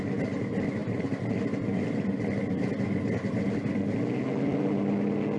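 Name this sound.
engine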